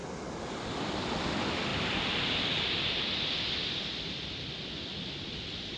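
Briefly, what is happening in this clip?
Ocean surf breaking and washing on a beach, mixed with wind buffeting the microphone.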